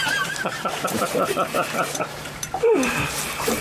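A man laughing: a quick run of about ten short pulses, around six a second, lasting under two seconds, followed by a brief falling vocal sound about three seconds in.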